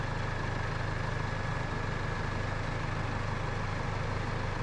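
Flatbed tow truck's engine idling steadily, heard from inside the cab, with a faint steady high tone above the low rumble.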